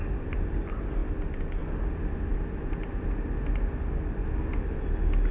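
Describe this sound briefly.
Computer mouse button clicks, scattered and often in quick pairs, over a faint steady hum.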